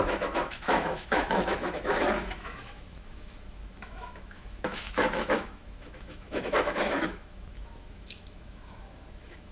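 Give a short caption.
Kitchen knife sawing through a pan-fried, buttered roll of Big Mac buns and patties on a plastic cutting board: four bouts of scratchy cutting strokes with pauses between.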